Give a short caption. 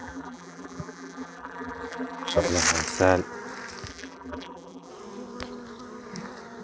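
Honeybees humming steadily in an opened hive.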